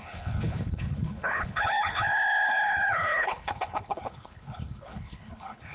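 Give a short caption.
Pavlovskaya roosters crowing in turn.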